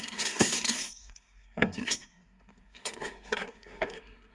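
Kitchen utensils clinking and clattering while being rummaged out of a storage bin, with rustling at first, then a series of short knocks and clinks as a knife and a wooden spoon are set down on a worktop. The loudest knock comes right at the end.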